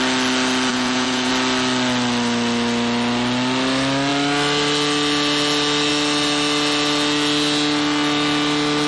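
Portable fire pump engine running hard at high revs, pressurising the hoses that feed two water jets. Its pitch sags about two seconds in, climbs back about four seconds in, then holds steady.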